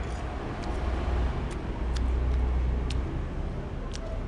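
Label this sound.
traffic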